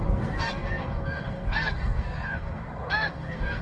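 A flock of snow geese calling: a steady stream of short, high, yelping honks, several a second, overlapping one another.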